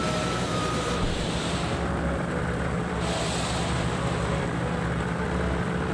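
Paramotor engine and propeller running steadily in flight, a constant drone under a rush of wind.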